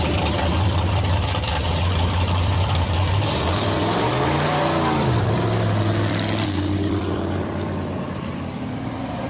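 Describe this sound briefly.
V8 muscle car exhaust as a 1969 Camaro Z28 pulls away and drives along the street.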